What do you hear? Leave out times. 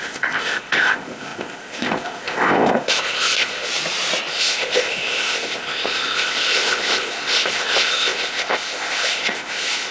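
Camp cookware and dishes being handled on a camp stove.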